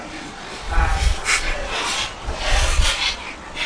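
Breathy hisses and rubbing handling noise close to the microphone, with low thumps, as hands move about right by it.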